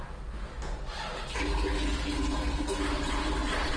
klanginstallation und toilettenalltag in der vw autostadt
soundmap:
social ambiences, topographic field recordings